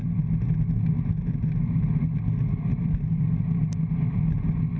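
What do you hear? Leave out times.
Steady, loud wind rumble and road noise on a handlebar-mounted GoPro Hero 3+ on a road bike at racing speed, unchanging throughout.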